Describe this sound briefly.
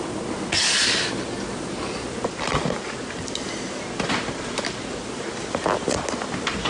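Light handling noise as foil card packs and plastic toy-brick stands are set out on a table.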